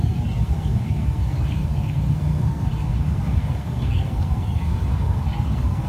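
Small songbirds chirping in short, scattered calls over a steady low rumble.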